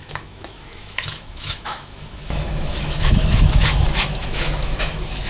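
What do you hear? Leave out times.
Peeled potatoes being grated on a metal hand grater.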